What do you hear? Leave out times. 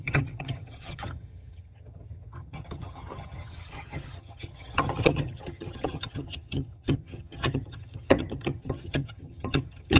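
Irregular clicks, knocks and scraping of hand work on plastic wiring-harness connectors under a car's dash, as large multi-pin connectors are fitted into their receptacles.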